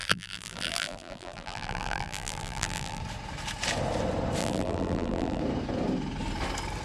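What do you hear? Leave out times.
Thaco Forland truck's diesel engine running under load as the truck, laden with acacia logs, pulls away along a muddy dirt track.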